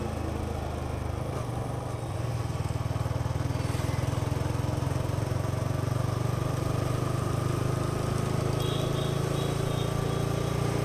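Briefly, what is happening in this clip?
Yamaha XSR 155's single-cylinder engine and exhaust running while the motorcycle is ridden.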